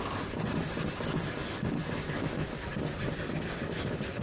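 A Nagura stone being rubbed back and forth over the face of a sharpening whetstone, a quiet run of quick gritty rubbing strokes, as a final cleanup of the stone's surface.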